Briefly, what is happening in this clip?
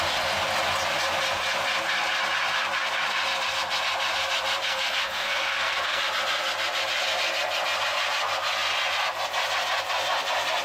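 Narrow water jet from a pressure-washer wand spraying a metal filter screen, a steady hiss as it blasts built-up ink sludge and growth off the mesh.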